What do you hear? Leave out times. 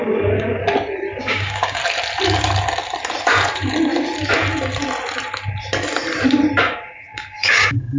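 Thick, creamy curry gravy sliding out of a tilted metal kadhai into a steel bowl, with a steel ladle scraping and knocking against the pan.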